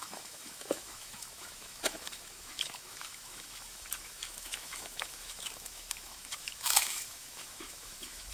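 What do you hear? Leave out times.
People chewing and crunching crispy fried food eaten by hand.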